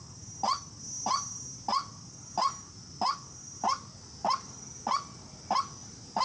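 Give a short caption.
White-breasted waterhen giving its monotonous call.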